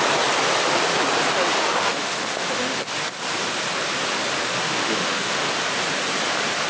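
Mountain stream rushing, a steady wash of water noise that drops a little in level about two seconds in.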